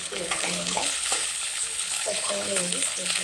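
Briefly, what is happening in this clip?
Shallots sizzling in hot oil in a nonstick kadai, stirred with a spatula that scrapes the pan.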